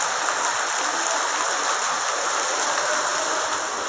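Rain mixed with hail falling steadily on a road and paved ground, a dense, even hiss.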